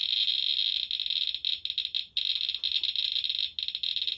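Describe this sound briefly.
Geiger counter clicking so fast that the clicks run together into a dense, steady crackle. This is a high count rate from radioactive uranium minerals under the probe.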